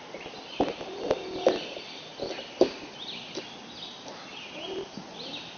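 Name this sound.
baseball glove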